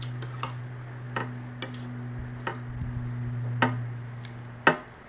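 A metal spoon clicking sharply against a bowl now and then while eating soup, irregularly spaced, the sharpest click about four and a half seconds in. Under it runs a steady low electrical hum that cuts off at about the same moment.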